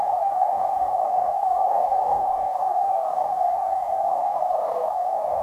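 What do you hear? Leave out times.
Steady, even hiss of creek water heard through a submerged waterproof camera, held in a narrow middle pitch band.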